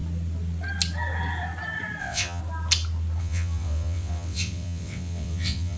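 A rooster crowing once in the background, starting about a second in and lasting about a second and a half, its pitch falling at the end. Crisp crunches of a cucumber stick being bitten and chewed come every second or so, over a steady low hum.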